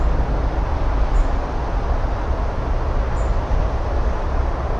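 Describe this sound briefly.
Steady outdoor ambient noise, a low rumble with a hiss over it, picked up by a wildlife webcam microphone.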